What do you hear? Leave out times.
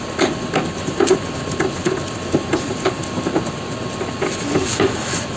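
Small screwdriver driving screws through a refrigerator's steel door-hinge plate: irregular light clicks and ticks of the bit turning in the screw heads, with faint scraping of metal on metal between them.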